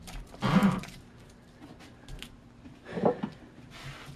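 Spiking twine rasping and rubbing against the paper casing of a large cylinder firework shell as it is pulled taut: a scrape about half a second in, a few light rubs, and a sharper snap of the cord a little past three seconds.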